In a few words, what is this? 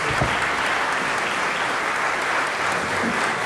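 applause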